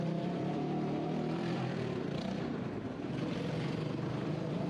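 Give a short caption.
Motorcycle engine running hard as the bike circles the vertical wooden wall of a Wall of Death drum.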